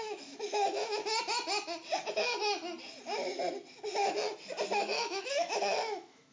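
A baby laughing in repeated high-pitched bursts of giggles, which stop about six seconds in.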